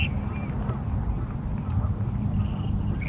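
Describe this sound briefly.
Wind rumbling on the microphone, with short bird calls several times, some of them paired.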